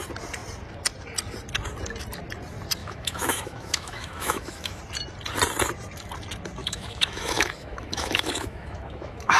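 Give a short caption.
Close-up eating sounds of spicy rice noodles: repeated short slurps as the noodles are sucked in.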